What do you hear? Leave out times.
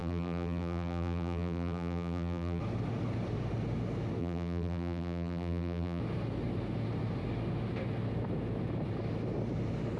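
Steady low drone of a passenger ferry's engines while underway, with wind buffeting the microphone over a rushing hiss.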